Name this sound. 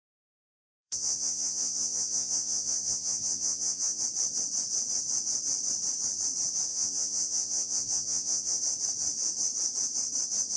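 cicada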